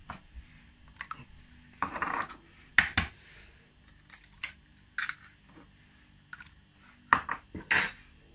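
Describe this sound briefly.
Eggs being cracked and added one by one: a run of sharp taps and knocks of eggshell on a bowl rim and of light dishes clinking.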